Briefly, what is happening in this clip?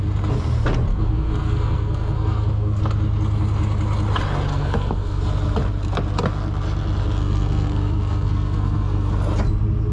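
Tow truck engine running steadily as the truck reverses with its wheel-lift out.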